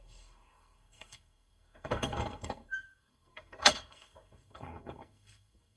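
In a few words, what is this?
door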